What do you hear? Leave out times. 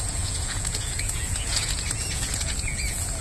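Footsteps and rustling of grass and rice stalks as a person walks through dense vegetation. Under it is a steady high-pitched hum and a few short bird chirps.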